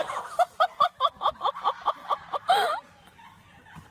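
High-pitched laughter in quick bursts, about five a second, ending in a louder rising-and-falling shriek about two and a half seconds in.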